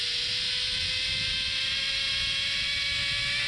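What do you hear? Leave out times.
Zipline trolley pulleys running along the steel cable, a whine that climbs slowly in pitch as the rider picks up speed, over rushing wind noise.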